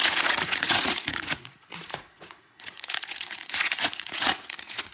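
Foil wrapper of a 2021 Panini Prizm football card pack crinkling as it is torn open by hand, in two bouts of crackling with a short pause between.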